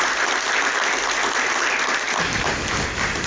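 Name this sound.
applause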